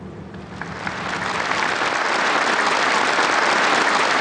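Large crowd applauding: the clapping starts about a second in and swells to a steady, dense applause.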